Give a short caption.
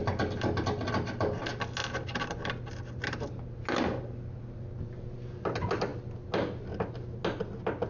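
Microwave mounting bolt being unscrewed with a screwdriver through a wooden cabinet floor: faint quick clicks and ticks of metal on metal.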